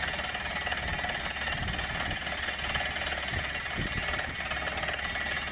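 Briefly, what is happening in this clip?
Tata Hitachi crawler blast-hole drill rig drilling into rock, a steady fast percussive rattle.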